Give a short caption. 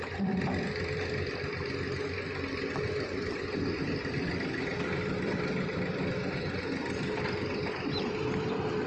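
Distant diesel engines of a tipper truck and tractors working in a stone quarry, a steady hum.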